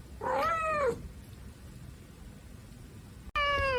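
Domestic cat meowing twice: a rising-then-falling meow under a second long about half a second in, and a shorter, falling meow near the end.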